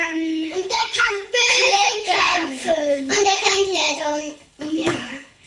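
Young children talking in high voices, with a short pause about four and a half seconds in.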